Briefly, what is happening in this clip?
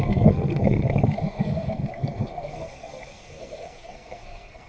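Scuba diver breathing through a regulator underwater.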